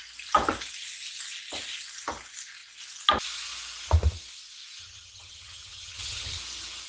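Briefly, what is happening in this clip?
Chopped peppers, onion and chicken sizzling in a frying pan, with the scrape and tap of a spatula stirring them.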